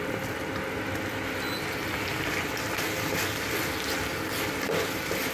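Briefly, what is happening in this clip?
Grated bottle gourd halwa with cashews, almonds and raisins frying in a nonstick kadhai while a wooden spatula stirs it, with a steady sizzle and irregular scrapes and knocks of the spatula against the pan.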